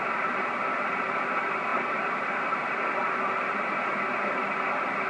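Steady hiss of band noise from an Icom IC-781 HF transceiver's speaker, receiving on the 20-metre band in upper sideband with no station tuned in. The hiss is cut off above about 3 kHz by the receiver's sideband filter.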